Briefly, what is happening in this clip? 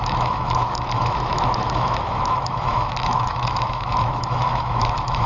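Steady rush of wind and road noise on an action camera's microphone on a road bike ridden at speed.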